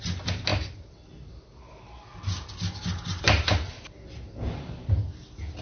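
A knife scoring and peeling the fibrous outer layers off a banana stem on a wooden cutting board: short bursts of crisp scraping and tearing with low taps, in three spells.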